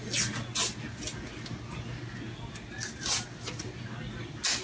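White athletic tape ripping as it is pulled and torn from the roll during ankle taping: a handful of short, sharp rips, the loudest near the end.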